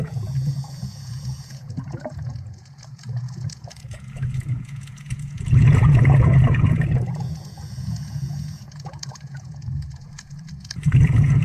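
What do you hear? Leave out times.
A scuba diver breathing through a regulator, heard underwater.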